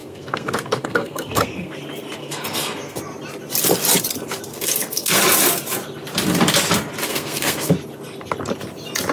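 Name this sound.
water tap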